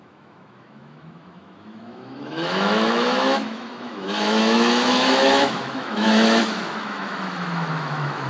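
Mitsubishi Lancer Evolution's turbocharged inline-four accelerating hard toward the listener, the revs climbing through three gears with short breaks at each upshift. After the third it lifts off, and the engine note falls steadily as the car coasts closer.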